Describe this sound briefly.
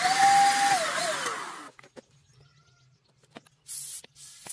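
Cordless drill with a socket attachment running on bolts.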